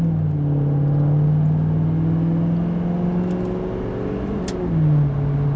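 L5P Duramax 6.6-litre V8 turbodiesel with an upgraded Stealth 64 turbocharger pulling hard under acceleration, heard from inside the cab. The engine note climbs steadily, then drops about five seconds in as the transmission upshifts, with a similar drop just at the start.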